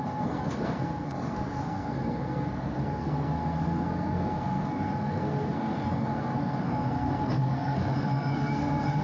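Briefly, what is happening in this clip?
ČD class 460 electric multiple unit heard from inside a passenger car while under way: a steady rumble of wheels on rails, with a constant high whine.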